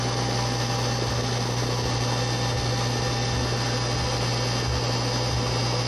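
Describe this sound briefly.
Steady low electrical hum with a faint even hiss, the recording's background noise; no other sound stands out.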